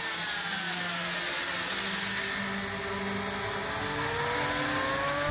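A motor's whine falls in pitch for about three seconds as it spins down, then rises again as it speeds back up, over a steady high hiss. A low rumble comes in suddenly just before the end.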